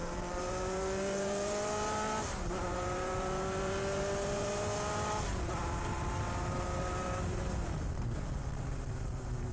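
Onboard sound of a Dallara Formula 3 car's Alfa Romeo four-cylinder engine accelerating hard, its pitch climbing and dropping at two quick upshifts about two and a half and five and a half seconds in. Near the end the pitch falls away as the driver lifts off, and the engine runs on at lower revs.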